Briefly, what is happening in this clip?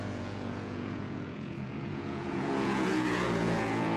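Classic Norton racing motorcycle engine running steadily.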